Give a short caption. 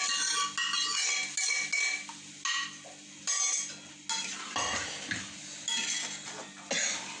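Steel ladle scraping and clinking against metal pans as cooked dal is scooped out of the pressure-cooker pan into a steel kadhai and stirred into the fried masala.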